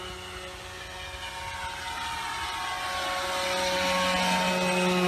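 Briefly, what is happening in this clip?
Electric motor and propeller of a radio-controlled Flair Black Magic model plane in flight.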